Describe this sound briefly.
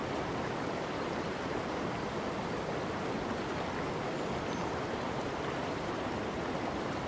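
Water of a flowing stream running steadily, an even rushing wash with no pauses or changes.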